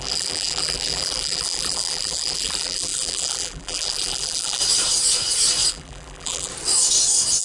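A pocket knife blade rasping in quick strokes across a sharpening stone, putting an edge back on the knife, with two short breaks.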